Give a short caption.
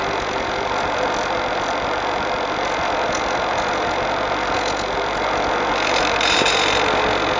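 In-flight sound of an RC electric glider picked up by its onboard FPV camera.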